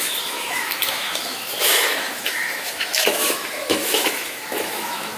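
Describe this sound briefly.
Close-up wet chewing and lip-smacking of a person eating rice by hand, with fingers squishing and mixing the rice on a steel plate. It comes as irregular sharp, wet clicks.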